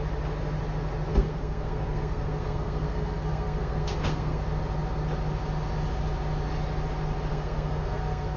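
A motor yacht's engine running with a steady low drone, heard from inside the cabin. There is a single knock about a second in, and a couple of faint clicks around four seconds.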